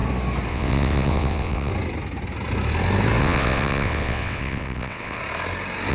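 Heavy diesel engine revving hard under load, its pitch rising and falling several times as the machine strains to pull through mud.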